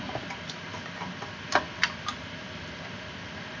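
A few faint computer mouse clicks over quiet room tone, the clearest three in quick succession about two seconds in.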